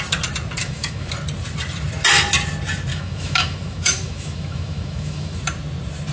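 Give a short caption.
Open-end wrench clinking and clicking against the steel mounting bolts and nuts of a motorized bicycle's rear drive sprocket as they are tightened, with scattered sharp clicks.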